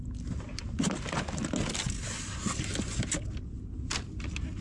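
Hand handling of fishing line and hook in a small wooden outrigger boat: a few light, sharp clicks and knocks over a low steady rumble, with a brief hiss in the middle.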